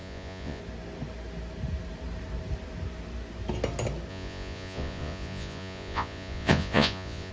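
Small knocks and clicks of a circuit board and tools being handled on a wooden workbench, with two sharp clicks close together about six and a half seconds in, over a faint steady hum.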